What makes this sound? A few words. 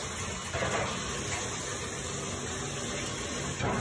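background noise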